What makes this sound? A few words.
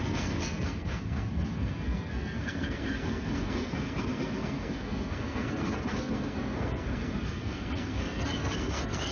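freight train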